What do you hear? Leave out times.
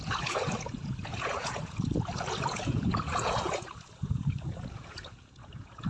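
Sea water sloshing and splashing in irregular surges, with wind noise on rough water.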